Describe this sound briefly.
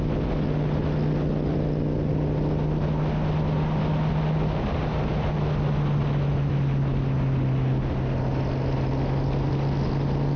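Honda CB1000R's inline-four engine running at a steady, even speed, one constant drone over a rush of wind and road noise.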